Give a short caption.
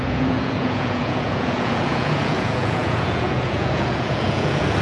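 City street traffic.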